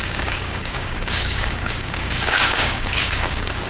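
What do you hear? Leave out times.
Foil wrapper of a baseball card pack crinkling in several short bursts as gloved hands handle it and tear it open.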